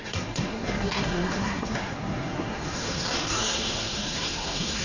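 A metal spatula clanks and scrapes a few times in a large wok of frying mee goreng sotong. From about three seconds in, the sizzle of the hot oil grows louder and runs on steadily.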